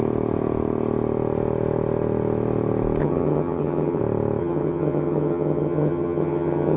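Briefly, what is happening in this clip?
Honda CBR150R's single-cylinder engine running through an aftermarket exhaust while riding at steady speed.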